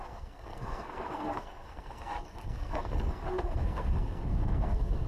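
Wind buffeting the microphone, with tyre rumble and chassis rattle from a mountain bike descending a dry dirt trail. The low rumble grows louder from about halfway through, with scattered clicks and knocks as the bike runs over rough ground.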